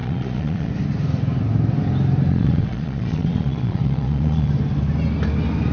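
Steady low rumble of road traffic, with a single sharp click at the very start.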